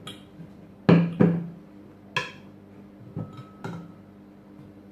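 Glass carafe clinking and ringing as lemon slices are dropped into it from a small ceramic bowl. Two loud clinks about a second in and a third a second later, then several softer ones.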